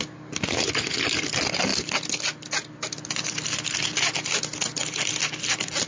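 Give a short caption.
Gum packaging of foil and plastic being crinkled and handled in close-up, in dense, irregular crackles.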